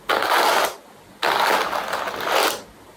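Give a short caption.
A pair of Ashford hand carders brushing cotton, the wire teeth of the carding cloth rasping through the fibres in short strokes. A few sparse strokes come first.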